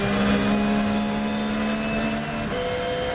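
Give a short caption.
Porsche 911 GT3 R's flat-six racing engine heard from inside the cockpit, accelerating hard under full throttle: the note climbs steadily and drops sharply at each upshift, three or four shifts in all, the climbs getting longer in the higher gears.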